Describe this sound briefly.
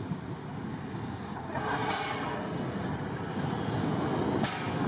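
Narrow-gauge steam tank locomotive 99 1782-4 rolling up and passing close by, its running noise growing steadily louder.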